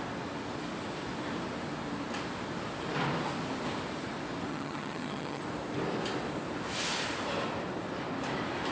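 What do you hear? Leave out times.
Automatic cement bag-loading machine running: a steady mechanical rattle and hum, with a few sharper clanks now and then.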